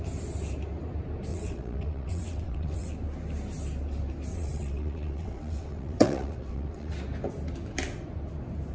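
A spray bottle hissing in six short bursts, then two sharp knocks about two seconds apart, over a steady low hum.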